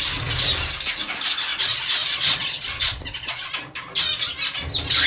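Budgerigars chattering: a continuous fast, busy warble of chirps, with a louder call shortly before the end.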